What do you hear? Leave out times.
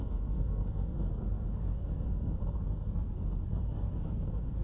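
Steady wind rush on the microphone of a camera riding along on a road bicycle, a deep, even roar without breaks, mixed with the road noise of the moving bike.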